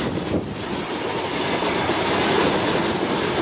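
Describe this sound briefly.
A WAG9 electric locomotive passes close with a long container freight train.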